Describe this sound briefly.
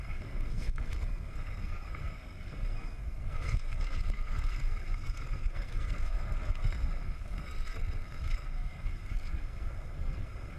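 Downhill mountain bike rolling fast over a dirt trail: steady wind rumble on the microphone with tyre noise underneath, and a few sharp knocks as the bike hits bumps.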